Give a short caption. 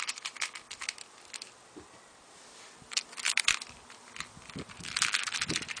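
Kittens scrabbling and tussling on a bedsheet.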